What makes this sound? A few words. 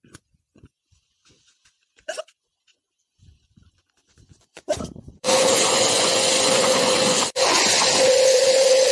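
vacuum cleaner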